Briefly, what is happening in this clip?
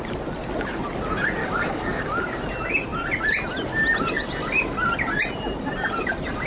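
Small pet parrots chirping.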